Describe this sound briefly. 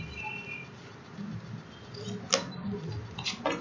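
Tarot cards handled and laid down on a wooden table.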